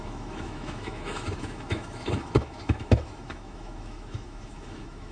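Snow leopard's footsteps: irregular soft crunches and thuds of paws on snow and stones, bunched in the middle with the two loudest about half a second apart, a few fainter ones later, over a steady low background hum.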